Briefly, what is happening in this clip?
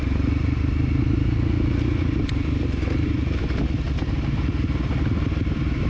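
Motorcycle engine running under way, its pitch rising and falling with the throttle, with scattered knocks and rattles.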